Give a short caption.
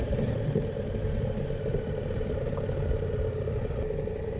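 KTM 890 Adventure R's parallel-twin engine running while the bike rides along, mixed with wind and road noise.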